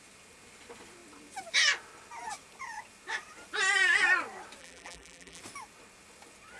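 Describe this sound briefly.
Mame shiba puppy whining and yelping in bouts of high, wavering calls.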